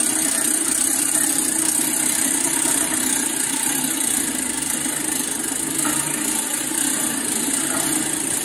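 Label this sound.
motor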